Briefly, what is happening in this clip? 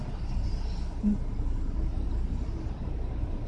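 Steady low rumble of outdoor background noise, with no bird calls heard.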